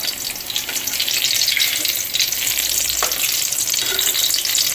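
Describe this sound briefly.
Halved bananas frying in hot oil in a metal wok.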